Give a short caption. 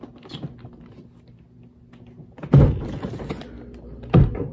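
A heavy cardboard case of fireworks shells being handled and lifted.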